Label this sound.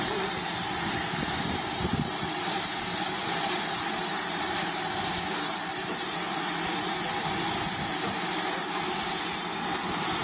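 steam locomotive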